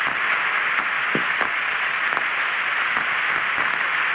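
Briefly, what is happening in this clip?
Steady radio hiss on the Mercury capsule's air-to-ground voice channel between transmissions, with a few faint clicks.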